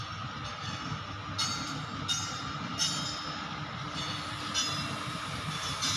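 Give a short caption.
Loaded goods train of BOXN HL open wagons hauled by two electric locomotives rolling past, with a steady rumble, wheels clicking over rail joints and squealing in places.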